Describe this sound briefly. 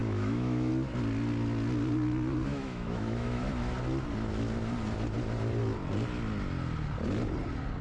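Honda CRF450R's single-cylinder four-stroke engine being ridden hard, revving up and down again and again as the throttle opens and closes, with steadier stretches in between.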